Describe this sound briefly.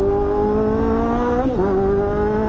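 Kawasaki superbike's inline-four engine pulling through traffic, the revs climbing and falling again and again as the rider works through the gears.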